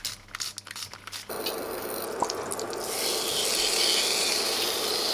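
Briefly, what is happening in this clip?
Sharp clicks and knocks of kitchen utensils on crockery, with a metal potato masher working in a bowl.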